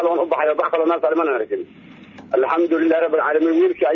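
Speech only: a voice talking, with a short pause a little under two seconds in. The sound is thin and narrow, like speech over a phone or radio.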